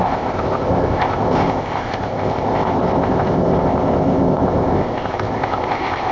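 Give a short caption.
Wind rushing over a helmet camera's microphone and mountain-bike tyres rolling fast over a dirt trail, steady throughout, with scattered sharp knocks and rattles from the bike hitting bumps.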